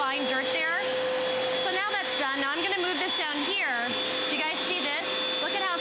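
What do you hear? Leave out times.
Bissell PowerGlide Lift-Off Pet upright vacuum running, a steady whine of its suction motor drawn through the hose while the pet hair eraser tool's brush roll sweeps dirt off stair carpet.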